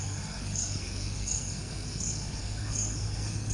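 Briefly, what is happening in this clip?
Outdoor countryside ambience.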